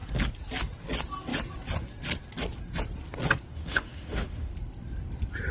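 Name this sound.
fish scaling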